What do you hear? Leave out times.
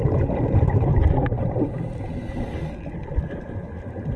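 Scuba diver breathing through a regulator, heard underwater.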